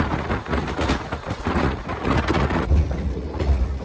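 Passenger train in motion: dense rattling and clatter of the running coaches, with rushing wind buffeting the microphone. About three seconds in the clatter thins and heavy low wind buffets take over.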